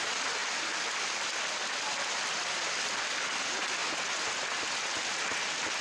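Audience applauding: a dense, even clapping.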